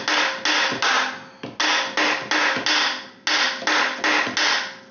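Rapid hammer blows on a steel pry bar, about three a second in three runs with short pauses, each strike ringing briefly. The bar is being driven to break the engine free of the transmission where a corroded dowel pin is holding the joint.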